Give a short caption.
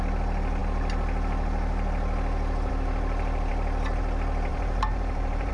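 An engine running at a steady speed.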